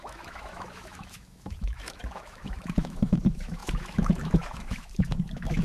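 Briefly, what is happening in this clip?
Water splashing and sloshing in uneven spells as hands paddle an inflatable vinyl raft.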